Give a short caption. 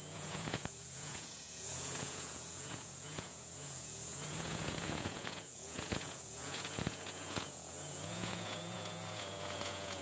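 Backpack brush cutter's small petrol engine running steadily at high speed while its spinning trimmer head cuts long grass, with a steady high whine over it. The engine note wavers and dips briefly as the head bites into the grass.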